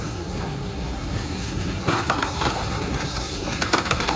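VEX competition robot driving on the field, its motors and drivetrain running with a few sharp clacks about two seconds in and near the end, over the murmur of a busy gym.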